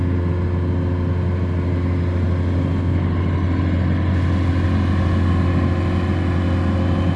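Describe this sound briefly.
Tracked rice combine harvester running steadily while cutting and threshing rice: a constant engine hum with machinery clatter over it, growing louder as the machine comes closer.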